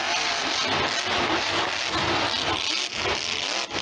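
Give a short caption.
Grave Digger monster truck's engine revving in repeated surges.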